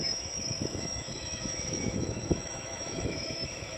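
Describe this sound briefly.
West Midlands Railway Class 323 electric multiple units running slowly into the station, a steady train noise with a constant high-pitched whine.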